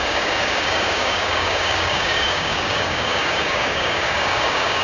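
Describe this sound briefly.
Steady jet engine noise on an airport ramp: an even roar with a thin high whine running through it, unchanging throughout.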